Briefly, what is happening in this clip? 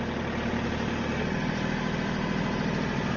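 Orange compact tractor with a front loader, its engine running steadily.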